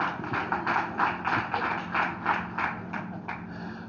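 Audience clapping in a steady rhythm, about four to five claps a second.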